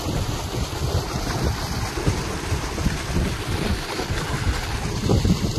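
Irrigation water gushing from the open end of a lay-flat pipe into a muddy field channel, a steady rush, with wind buffeting the microphone.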